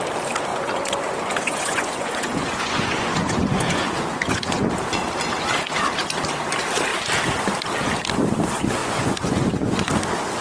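Wind blowing on the camera microphone, with gusts of low rumbling buffeting from about two and a half seconds in, over the wash of small waves on the shore.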